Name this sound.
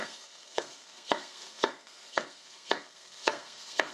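knife chopping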